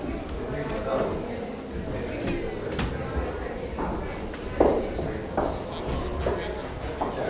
Vyzuoneles, Lithuania, painters' plein air
an opening of art plein air exhibition in the abandoned building of Vyzuoneles manor
Atkočiškės, Lithuania, 26 July 2015